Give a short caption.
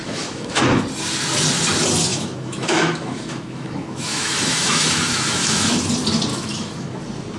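Kitchen tap running into a sink in two stretches, hissing, with about five sharp knocks spread through, the loudest sounds.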